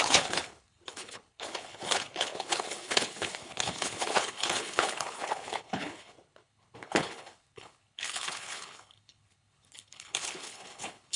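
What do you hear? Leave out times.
Large paper instruction leaflet being handled and folded, rustling and crinkling in scattered bursts.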